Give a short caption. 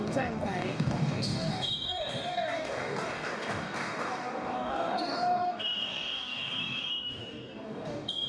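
A basketball bouncing on a hardwood gym floor again and again during play, mixed with players' shouts and calls, all echoing in a large indoor hall.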